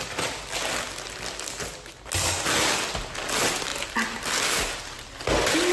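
A plastic mailer bag crinkling as it is cut open with scissors and pulled apart, louder from about two seconds in, with a sharp crackle near the end.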